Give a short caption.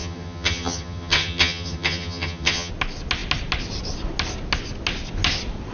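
Chalk writing on a chalkboard.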